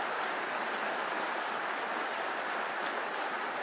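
Large audience applauding, a steady dense clapping that holds at an even level throughout.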